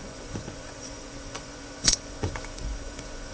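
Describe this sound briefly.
Scattered small clicks and taps from handling things close to the microphone.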